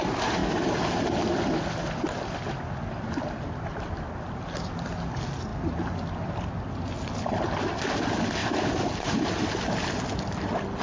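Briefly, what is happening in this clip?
A dog swimming and splashing through water, with three louder spells of splashing.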